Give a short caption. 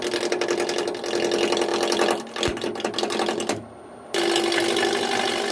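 Wood lathe spinning a fir blank while a turning tool roughs it down toward round: a continuous rough cutting noise over the machine's steady hum.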